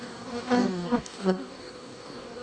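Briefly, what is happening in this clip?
Honey bees buzzing at a hive entrance: a continuous hum of many bees with wavering pitch.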